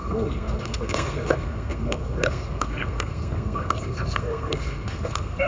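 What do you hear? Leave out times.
Pickleball paddles hitting a plastic pickleball during a doubles rally.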